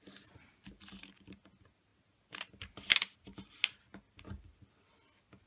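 A square sheet of origami paper being folded and creased by hand: short rustles and sharp crackles as the paper is pressed and smoothed along the fold, the loudest about three seconds in.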